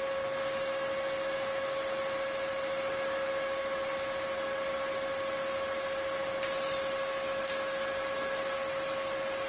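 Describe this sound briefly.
TIG welding arc from a Lincoln Sprinter 180Si inverter welder on high-frequency start at about 100 amps, running on thin 14-gauge sheet with the current worked by a foot pedal: a steady hiss with a constant hum.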